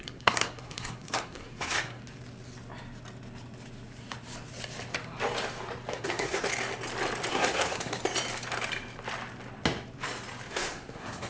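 Paper rustling and crinkling as pages are handled, with a few light clicks and knocks around it.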